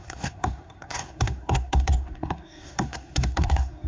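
Typing on a computer keyboard: a run of irregular keystrokes, some noticeably heavier than others.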